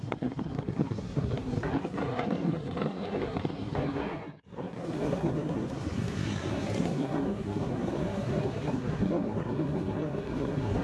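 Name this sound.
airplane engine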